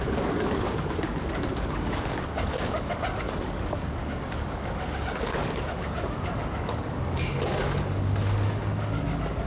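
Pigeons cooing, with a few short sharp knocks.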